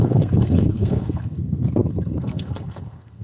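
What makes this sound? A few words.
water splashing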